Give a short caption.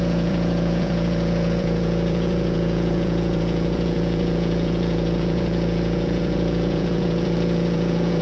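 The gasoline pony engine of a 1942 Caterpillar D2 running steadily at a constant speed.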